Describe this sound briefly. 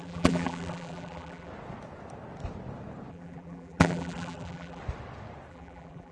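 Aerial fireworks shells bursting overhead.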